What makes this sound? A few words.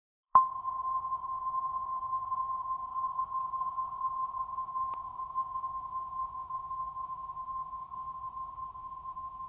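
bell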